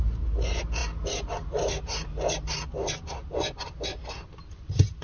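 Scratch-off lottery ticket being scratched: short rasping strokes, about three a second, scraping the coating off the ticket's number spots.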